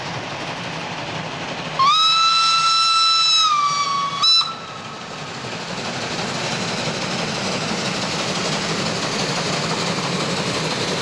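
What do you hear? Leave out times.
Rack steam locomotive 97 501 working a passenger train, its running sound growing steadily louder as it approaches.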